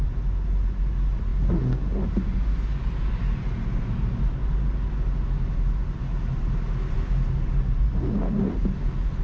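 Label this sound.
car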